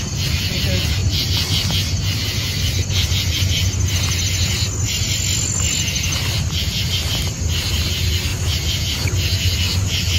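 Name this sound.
insects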